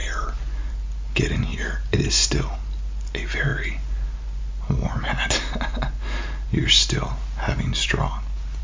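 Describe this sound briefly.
Soft close-microphone whispering, too quiet for the words to be made out, for most of the time.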